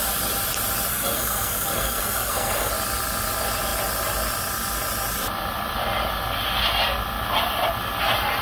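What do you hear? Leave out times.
Airbrush hissing steadily as it sprays thinned flat black acrylic onto a model freight car.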